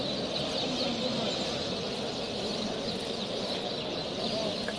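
Many caged canaries and finches chirping and calling at once, a dense, continuous chorus of quick high chirps over a low background hum.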